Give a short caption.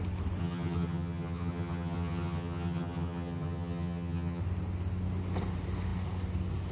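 A small motor launch's engine running with a steady low hum as the boat manoeuvres close by and pulls away, with churning wake water and wind on the microphone.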